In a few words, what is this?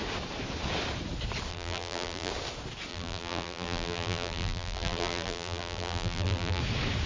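snowboard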